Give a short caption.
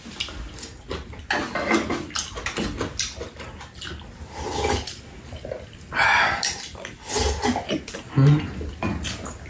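Soup being eaten: slurping broth from a bowl and from spoons, with repeated light clicks of spoons and chopsticks against ceramic bowls.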